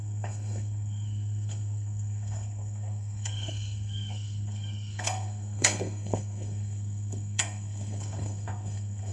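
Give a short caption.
Big Game 17-foot two-person metal ladder stand clanking and knocking as it is walked upright and leaned against a tree, in scattered sharp knocks.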